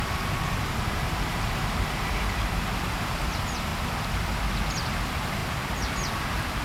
Soundscapes > Urban
Recorded at the riverbank of Kamogawa River in Kyoto, someone is playing pianica under a bridge. You can hear distant morning traffic and occasional birdsongs. Recorded by Teenage Engineering TP-7.
city, traffic